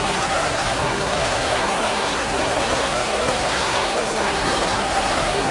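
Steady rushing noise, rain-like, with a few faint held tones underneath: an ambient noise soundscape run through effects processing.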